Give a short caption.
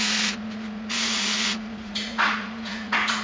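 MIG welder laying tack welds on a square-tube steel flatbed frame.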